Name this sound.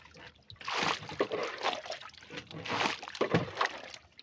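water splashing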